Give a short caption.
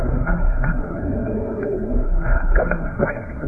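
French bulldog lapping water from a stainless steel bowl, slowed down: deep, drawn-out sloshing and splashing with scattered irregular clicks.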